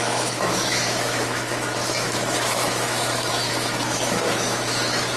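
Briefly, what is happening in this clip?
Two spatulas stirring and turning chicken pieces in thick sauce in an enameled cast-iron pot, with a steady sizzle from the hot sauce and a few soft scrapes and knocks of the spatulas against the pot.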